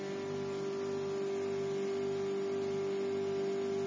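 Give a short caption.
Electric stainless-steel grinding mill (pulverizer) running while grain is poured into its hopper: a steady machine hum with one strong tone held throughout.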